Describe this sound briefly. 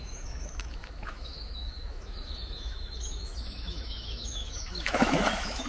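A hooked mirror carp splashing at the surface while being played in close to the bank: a few short splashes.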